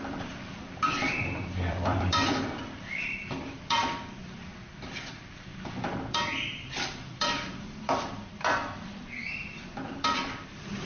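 Metal spatula stirring green chili paste in a wok, with a dozen or so sharp scrapes and knocks against the pan, some with a short metallic ring. Under them the paste sizzles as it fries, and the sizzle turns steadier and louder near the end.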